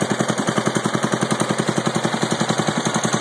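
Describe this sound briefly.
Clinton 494 small cast-iron engine running steadily at an even idle, freshly rebuilt with new rings and a rebuilt carburetor, and running well.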